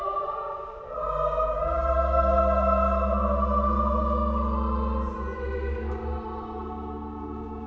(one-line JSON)
{"title": "St.Nikolai, Altstadt Spandau, Berlin, Deutschland - choir concert", "date": "2016-03-06 18:15:00", "description": "public choir concert at St.Nikolai church, Berlin Spandau\n(Sony PCM D50, Primo EM172)", "latitude": "52.54", "longitude": "13.21", "altitude": "36", "timezone": "Europe/Berlin"}